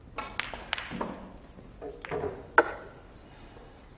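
Snooker balls clicking hard against each other in two quick clusters of knocks with a short ringing ping, ending in one loud sharp click near the end.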